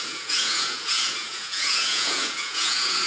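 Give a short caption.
Small electric motor and gears of a front-wheel-drive Kyosho Mini-Z RC car whining as it laps a tight track. The pitch rises and falls over and over with the throttle through the corners.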